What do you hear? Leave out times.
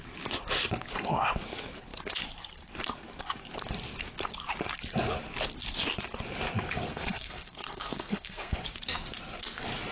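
Close-miked open-mouth chewing and lip smacking as baked chicken is bitten and gnawed off the bone, full of irregular wet clicks and smacks.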